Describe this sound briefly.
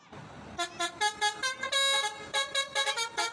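Basuri telolet bus horn playing a fast tune of short stepped multi-tone notes.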